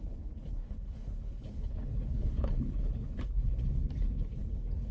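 A 4x4 driving slowly over a rocky gravel track, heard from inside the cabin: a steady low rumble of engine and tyres, with scattered small knocks from stones and rattles.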